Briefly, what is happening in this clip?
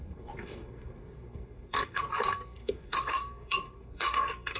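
A metal spoon clinking against a cooking pot while stirring, each strike ringing briefly.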